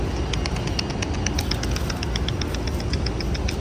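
A small bird chirping: a rapid, even run of short high chirps, about seven a second, lasting about three seconds, over a steady low outdoor rumble.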